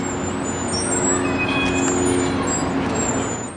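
Steady motor-vehicle and traffic noise, a running engine's low hum under a hiss, fading out at the very end.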